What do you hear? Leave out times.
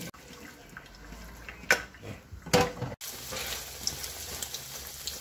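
Kitchen cooking sounds in several short cuts.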